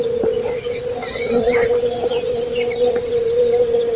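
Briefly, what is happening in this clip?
Wild bees humming in a steady drone at the flowers.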